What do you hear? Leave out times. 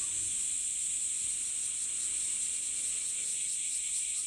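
A loud chorus of summer cicadas: a dense, steady, high-pitched buzzing that never lets up.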